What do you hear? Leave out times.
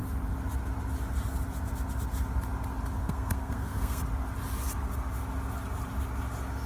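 White-tailed deer fawn chewing close to the microphone: soft wet clicks and crackles come and go in clusters over a steady low rumble on the microphone.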